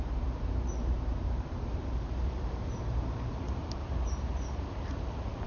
Anderlecht, Belgium - Quiet by the community garden
In this part of Brussels one walks thought a fast changing succession of sonic places, streets, hidden cul-de-sacs, closed gardens, cobbles, open spaces and busier. This one of the quietest spots. Even the gravel of the path makes little sound when you walk.
15 October 2016, 16:25